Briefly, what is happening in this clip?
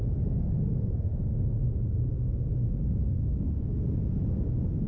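Loud, steady low rush of wind buffeting the camera microphone of a wingsuit pilot in flight.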